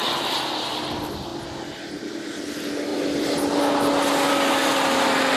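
An engine drone, its pitch slowly falling and growing louder from about three seconds in.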